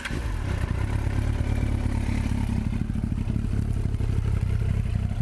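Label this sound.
motorcycle engine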